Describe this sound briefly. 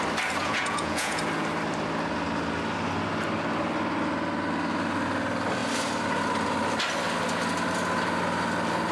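Bucyrus-Erie 22-B cable shovel running steadily as it works.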